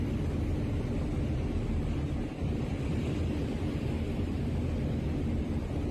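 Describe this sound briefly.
Wind buffeting the microphone over a loud, steady low rumble, with a faint droning hum underneath.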